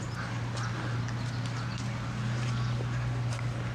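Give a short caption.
Poultry calling.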